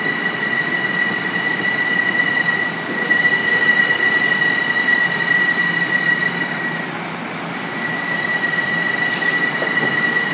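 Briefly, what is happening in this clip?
Long Island Rail Road M7 electric multiple-unit train pulling out.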